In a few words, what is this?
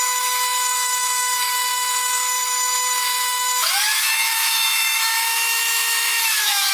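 belt sander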